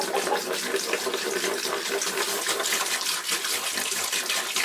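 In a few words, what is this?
pouring water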